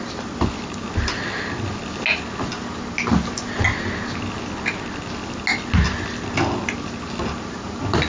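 Baby bouncing in a doorway jumper: irregular sharp clicks and soft thumps, roughly one a second, as the jumper's straps and hardware bob and the feet push off the floor.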